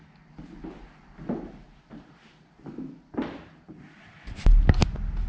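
Camera microphone being handled: faint rustles and soft knocks, then a cluster of sharp clicks about four and a half seconds in over a low rumble.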